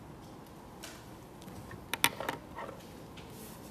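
A few sharp clicks close together about two seconds in, with soft rustles before and after, over quiet room tone.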